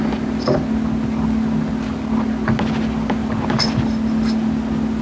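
A few light clicks and taps of a Magpul polymer pistol grip being fitted onto an AR-15 lower receiver, lining the grip up with the safety detent spring, over a steady low hum.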